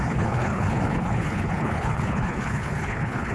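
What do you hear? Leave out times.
Steady road and engine noise of a car driving, heard from inside the cabin: a low, even rumble.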